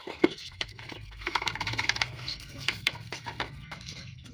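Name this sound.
toothbrush scrubbing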